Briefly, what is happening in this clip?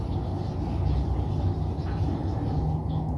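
A steady low background rumble.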